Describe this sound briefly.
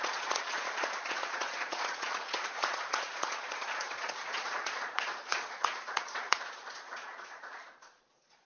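Audience applauding.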